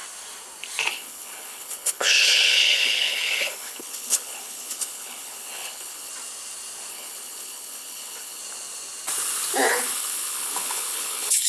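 Liquid fizzing in a glass: a steady soft hiss, with a louder burst of hissing from about one and a half seconds in that lasts a second and a half. A brief voice sounds near the end.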